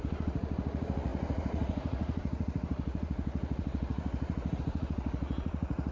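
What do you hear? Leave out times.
Motorcycle engine idling with an even, fast pulsing beat.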